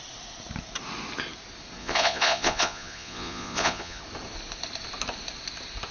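Kosmos kit reflex receiver with a crystal shortwave converter, just switched on: scattered faint clicks and crackles, then about two-thirds of the way through a faint steady high whistle sets in, the receiver starting to oscillate.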